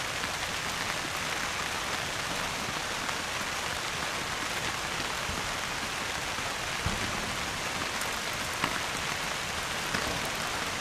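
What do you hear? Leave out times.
Steady rain falling, a constant hiss, with now and then a single louder drop tapping close by.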